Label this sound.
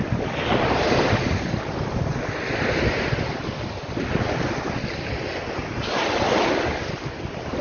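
ocean waves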